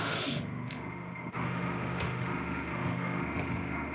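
Cordless drill with a driver bit turning in a screw in old wooden decking: a steady motor hum with a surge in pitch at the start and a couple of short sharp clicks. It is backing out non-deck screws whose heads snap off.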